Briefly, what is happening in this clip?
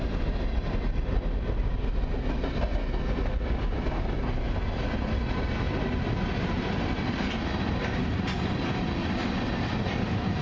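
Freight cars of a long mixed train, mostly tank cars with covered hoppers and an autorack, rolling slowly past, their steel wheels rumbling steadily on the rails.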